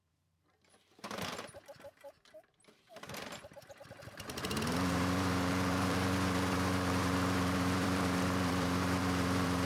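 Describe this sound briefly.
Toro Recycler push mower's 7 hp Briggs & Stratton Quantum single-cylinder engine starting up and running at a steady governed speed.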